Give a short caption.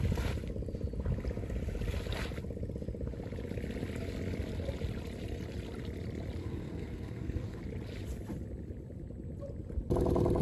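Low steady rumble with a few faint knocks.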